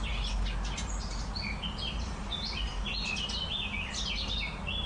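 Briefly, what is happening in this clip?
Many small songbirds chirping and twittering continuously in quick, high-pitched notes, over a faint low rumble.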